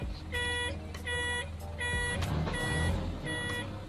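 Flatbed tow truck reversing: its back-up alarm beeps about three times every two seconds over the truck's engine running, the engine growing louder around three seconds in.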